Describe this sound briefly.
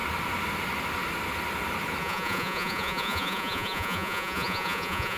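Regional electric multiple unit approaching slowly along the platform track: a steady low rumble with a faint steady hum.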